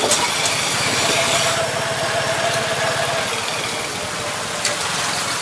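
Small motorcycle engine running steadily as it pulls a tuk-tuk carriage at low speed through the street, heard from the passenger seat, with road noise and a few sharp clicks.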